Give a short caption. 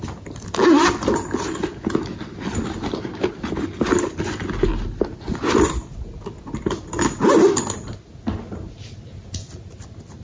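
Hands handling hard plastic slime containers and tools: irregular clicks, knocks and crackly scraping.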